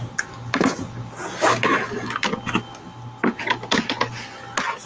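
Scattered sharp clicks of laptop keys being pressed, irregularly spaced, over a faint low pulsing hum.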